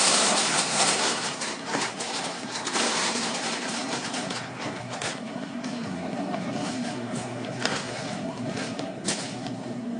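Shopping cart rolling along a store floor, with loud rustling of the phone being handled at first and a steady hum underneath.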